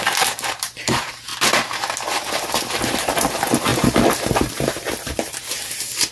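Plastic crinkling and rustling as a diamond painting kit is handled and unwrapped, with irregular crackles and rubs.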